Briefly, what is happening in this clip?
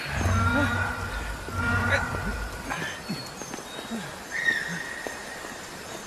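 Short human vocal sounds such as grunts and exclamations, with faint short high chirps.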